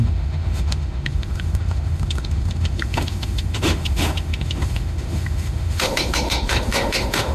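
A fast run of sharp metallic strikes, about four a second, each leaving a ringing tone, starting about two-thirds of the way through. Before it there is only a low hum with a few faint scattered clicks.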